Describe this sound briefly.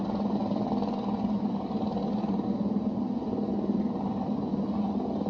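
Single-engine light airplane's piston engine running steadily as the plane taxis, its propeller turning.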